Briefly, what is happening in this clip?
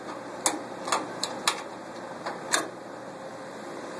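Wrench working a bolt on a Simplex 35mm cinema projector's metal pedestal: a few sharp metallic clicks and knocks.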